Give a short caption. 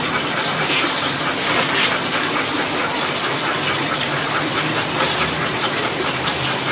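A steady rushing noise, with faint knife strokes as a barramundi is filleted on a plastic cutting board.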